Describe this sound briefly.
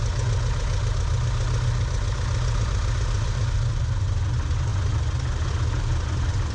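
Great Lakes 2T1A biplane's propeller engine running steadily at low power while the aircraft taxis, heard loud and close from a camera on the wing just behind the propeller.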